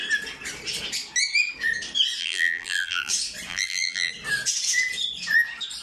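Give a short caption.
Male cockatiel singing loudly: a long, unbroken run of quick chirps and short whistled notes.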